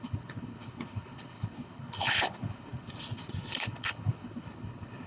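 A trading card being handled and slid into a plastic holder: a soft rustle a little over two seconds in, then a few sharp plastic clicks about four seconds in.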